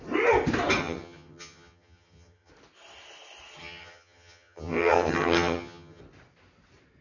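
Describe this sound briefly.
Bare shin kicks hitting a car tyre mounted on a heavy free-standing boxing stand.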